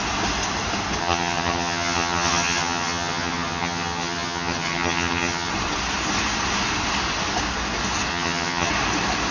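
Loaded ethanol tank cars of a P&W freight train rolling past, their steel wheels making a steady rumble on the rails.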